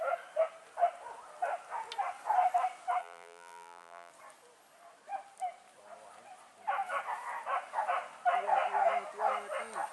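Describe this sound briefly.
Pack of hunting dogs barking in fast, overlapping bursts.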